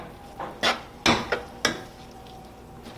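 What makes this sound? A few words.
spoon stirring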